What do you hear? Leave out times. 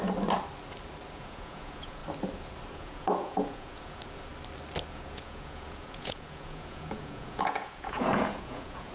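Scattered short clinks, knocks and scrapes of small glass jars and kitchen scissors handled on a tabletop, as coleus stems are snipped and set into jars of water.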